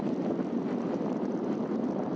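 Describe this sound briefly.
Steady rush of a fast, rocky mountain river running over boulders and rapids.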